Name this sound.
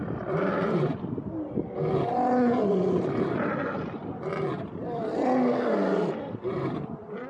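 lion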